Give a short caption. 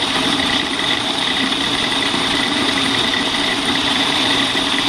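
Commercial laundromat machines running: a loud, steady mechanical hum and whir with a constant high whine.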